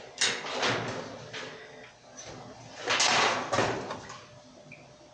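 Hollow plastic knocks and scrapes as a top-loading washing machine's plastic tub is shifted and pulled about inside its cabinet, with a longer scraping rattle about three seconds in and a sharp knock at the end.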